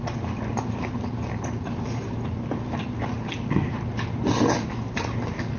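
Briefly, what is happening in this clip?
Close-miked eating of spicy mixed cold buckwheat noodles (bibim naengmyeon).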